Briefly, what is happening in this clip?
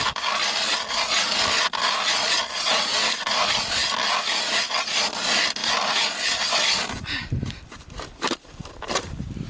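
Eskimo 8-inch hand ice auger cranked round, its blades cutting down into pond ice.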